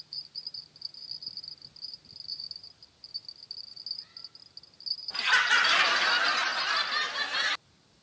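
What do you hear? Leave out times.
High-pitched insect chirring, steady with a fluttering pulse.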